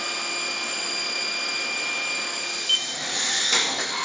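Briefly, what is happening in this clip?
Haas VF-2SS CNC vertical mill (12,000 rpm spindle) running behind its enclosure doors: a steady mechanical hum with a thin high whine.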